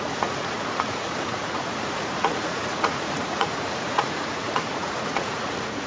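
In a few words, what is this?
hand tool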